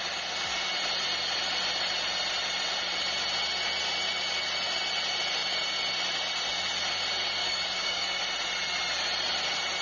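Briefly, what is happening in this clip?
Electric drill boring out a rivet in a mixer grinder motor's aluminium end bracket, the bit cutting into the metal with a steady whine.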